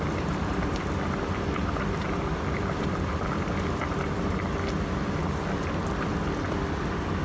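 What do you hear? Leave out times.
Seasoning going into a simmering pot over a steady hum.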